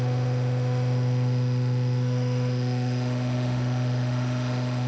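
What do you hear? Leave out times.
Electric push propeller of an Archaeopteryx hang glider running steadily while the glider taxis, a loud, even low drone with a hum of higher overtones and no change in speed.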